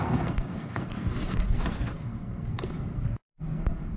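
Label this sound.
leaves rustling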